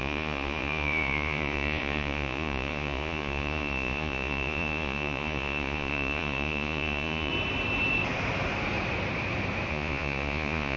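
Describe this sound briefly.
Container terminal machinery.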